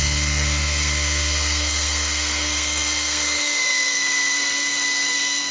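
Benchtop belt sander running steadily, with a high hiss and whine as the edges of a small wooden frame are sanded smooth of glue and rough spots. A low hum drops out a little over halfway through, and the sound fades near the end.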